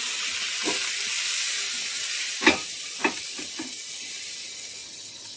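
Stir-fried vegetables sizzling in a hot wok, the sizzle fading away steadily as the wok is taken off the heat and emptied onto a plate. Two sharp clinks come about two and a half seconds in, with a few lighter knocks around them.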